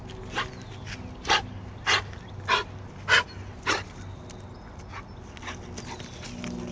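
Dog giving six short, sharp yelps, evenly spaced about every half second over the first four seconds.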